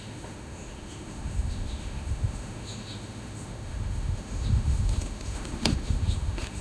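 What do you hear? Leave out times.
Many short, high bird chirps scattered throughout over a light outdoor background.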